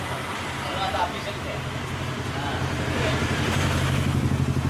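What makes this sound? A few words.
engine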